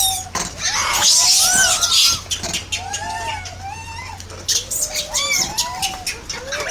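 A troop of macaques calling: many short, arching coos and squeaks overlap throughout, with a burst of shrill screams about one to two seconds in.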